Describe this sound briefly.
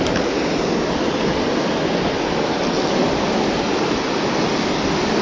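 Ocean surf breaking and washing up the sand in a steady wash of noise, with wind rumbling on the microphone.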